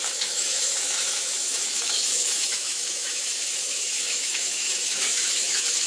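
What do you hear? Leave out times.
Stuffed chicken breasts searing in a cast-iron skillet: a steady sizzle.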